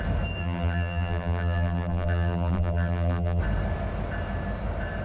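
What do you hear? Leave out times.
Union Pacific SD70ACE diesel locomotive with its 16-cylinder EMD engine rumbling as it heads a passenger train at low speed.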